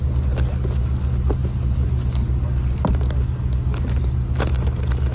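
Plastic-bagged comic books being flipped through in a box: soft rustles and light clicks of the bags, with one sharper click about three seconds in, over a steady low hum.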